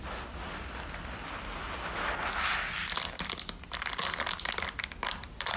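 A paper napkin wiped over a spill on a wooden table, then a metal straw stirring an iced drink in a glass mason jar, with ice cubes clinking against the glass in a quick run of sharp clicks through the second half.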